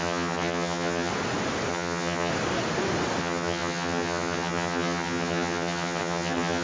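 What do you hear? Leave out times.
Steady rush of water pouring over a low waterfall and running through rocky rapids.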